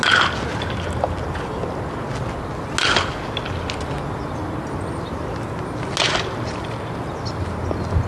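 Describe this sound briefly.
Baseball bat hitting pitched balls in batting practice.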